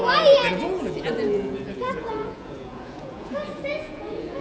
People walking on the street. In front of a Christmas store, two old persons find the statuettes very expensive. A family is walking, a lot of students going back home with their suitcase.